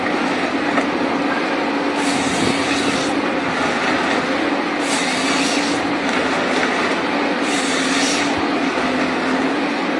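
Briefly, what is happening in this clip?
Forestry harvester's engine and hydraulics running steadily as its harvester head feeds a log and cuts it to length.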